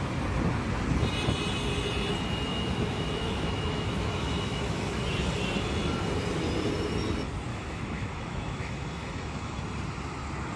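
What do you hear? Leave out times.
Busy city road traffic passing: a steady noise of bus, car and motorcycle engines and tyres.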